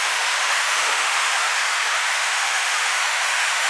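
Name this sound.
water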